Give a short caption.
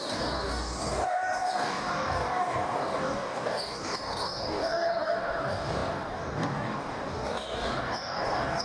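Box lacrosse play echoing in an arena: shoes squeaking on the floor, sticks and ball knocking, and players calling out.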